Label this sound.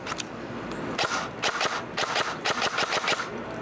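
airsoft rifle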